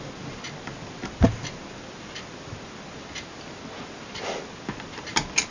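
A few light clicks and taps of hand tools against a circuit board during desoldering, a flux applicator and then a soldering iron on the heatsink tabs, over a steady faint hiss. One sharper click comes about one and a half seconds in, and two small ticks near the end.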